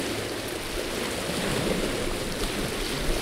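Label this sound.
waves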